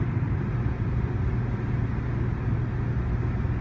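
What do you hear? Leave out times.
Steady rumble of a CN freight train of autorack cars rolling past, with a constant low hum.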